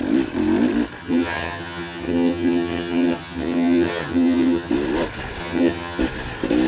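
2019 KTM 300 XC-W TPI two-stroke single-cylinder dirt bike engine revving up and down in quick short bursts as the throttle is worked on a tight woods trail. There are a few sharp knocks from the bike over the rough ground.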